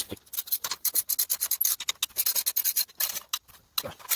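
Socket ratchet clicking in quick runs of sharp clicks, with short pauses between strokes, as a bolt on the minibike engine's side plate is turned.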